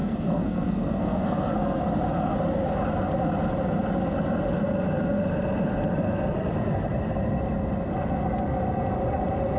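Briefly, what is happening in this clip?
Motorcycle engine running steadily while riding a dirt track, heard from the bike's own mounted camera together with wind and tyre noise.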